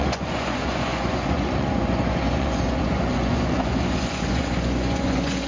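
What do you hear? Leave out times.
Caterpillar crawler excavator's diesel engine running steadily under working load.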